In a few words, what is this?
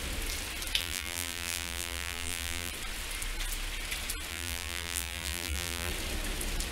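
outdoor ambience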